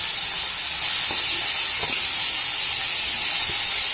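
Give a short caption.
Chopped onions sizzling and crackling in hot oil in a stainless steel pan as they are tipped in, the frying hiss steady throughout.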